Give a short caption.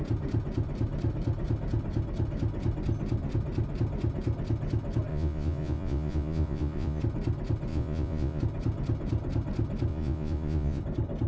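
A small fishing boat's engine running steadily, with a rapid, even pulsing beat.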